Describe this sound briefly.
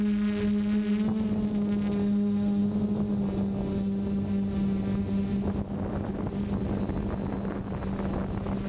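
DJI F450 quadcopter's four brushless motors and propellers in flight: a steady hum picked up by the camera on the airframe.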